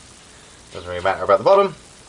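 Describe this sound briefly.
A man's voice.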